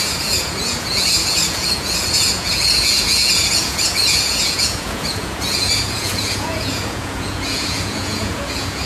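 High-pitched, rapidly pulsed chirping from wildlife in the tropical forest, loudest in the first half and breaking off about five seconds in, then returning in shorter spells.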